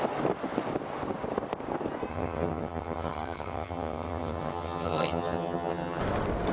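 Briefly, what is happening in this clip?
Road and wind noise inside a moving car's cabin, with wind buffeting the microphone.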